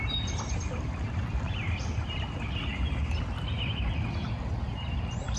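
Small birds chirping and calling, many short chirps and brief trills scattered throughout, over a steady low rumble of outdoor background noise.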